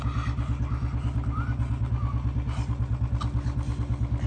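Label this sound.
motorcycle engine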